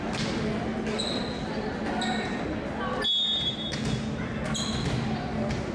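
Indoor volleyball game sounds in a large gym: a volleyball bounced on the hardwood floor several times, short shoe squeaks, and voices. About halfway through comes the loudest sound, a short shrill referee's whistle blast, the signal to serve.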